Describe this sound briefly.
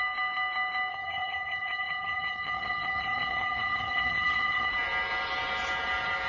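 Level-crossing warning bell ringing with a rapid, even pulse.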